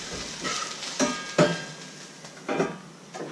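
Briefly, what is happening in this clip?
Metal pan lid and frying pan clattering.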